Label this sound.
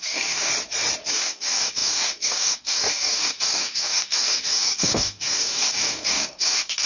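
file, spray can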